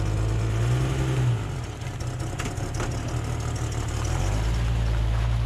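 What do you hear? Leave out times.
A 1999 Jeep Cherokee's replacement 4.0-litre inline-six engine running as the Jeep pulls away and drives off.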